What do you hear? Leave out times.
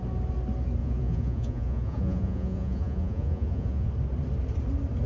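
Scania K360 coach's 13-litre DC13 inline-six turbo diesel running steadily under way, a deep, even drone heard from inside the driver's cab.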